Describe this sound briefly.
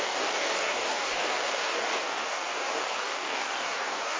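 Shallow stream running over rock cascades: a steady rushing hiss of water.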